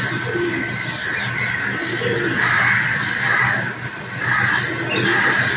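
Birds calling, a series of short calls over a steady low hum.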